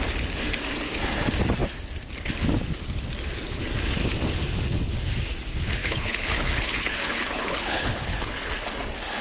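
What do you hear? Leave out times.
Wind buffeting the microphone over the rumble of a mountain bike riding on a trail, with a few sharp knocks along the way.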